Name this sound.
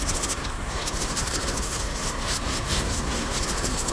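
snow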